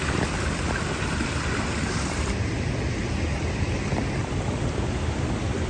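Steady rushing noise with a heavy low rumble and no distinct events; the hiss in the high end drops away about two and a half seconds in.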